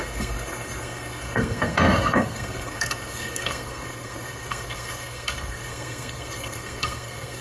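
Chopsticks and a wooden spatula stirring and tossing shark fin squash and glass noodles in a steaming pan, with a louder scraping clatter about one and a half seconds in and light taps of the utensils against the pan after it.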